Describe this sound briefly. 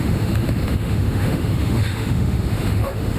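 Wind buffeting the microphone of a camera on a mountain bike rolling fast down an asphalt lane, a heavy steady rumble mixed with tyre noise.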